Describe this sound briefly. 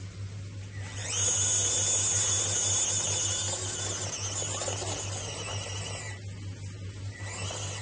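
Electric motor and gearbox of a 1:24-scale FMS Mogrich RC Unimog truck whining in bursts of throttle as it works up a muddy slope.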